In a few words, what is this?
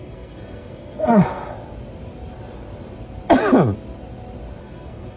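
cough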